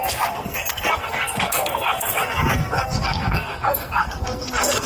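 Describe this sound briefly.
Dogs play-fighting up close: a German Shorthaired Pointer and a pit bull wrestling, with dog vocalisations and a steady run of quick clicks and scuffles.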